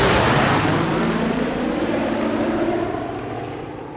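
Droning engines of a propeller-driven aircraft in flight, with a steady low hum over a broad rushing noise, fading out over the last second or so.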